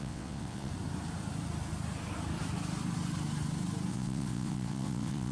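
A motor engine running steadily as a low hum, growing louder about halfway through.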